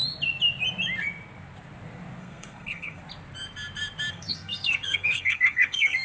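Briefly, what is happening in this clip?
Songbirds chirping and calling, many quick high chirps, slurred whistles and a rapid trill following one another throughout.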